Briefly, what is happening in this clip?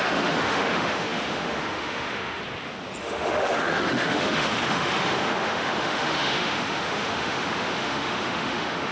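Ocean waves surging and washing over a rock ledge, rising and falling in three main surges.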